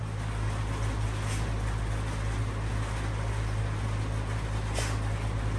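Steady low machine hum over a background hiss, with one faint brief click about four and a half seconds in.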